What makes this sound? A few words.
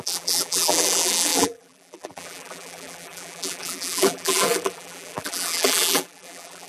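cordless drill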